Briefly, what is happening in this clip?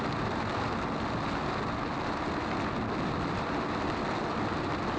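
Steady road and rain noise inside a car's cabin, driving on a wet highway in heavy rain.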